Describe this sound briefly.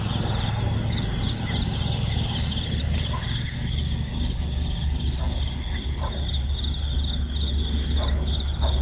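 Night insects chirping in a fast, steady pulsing trill.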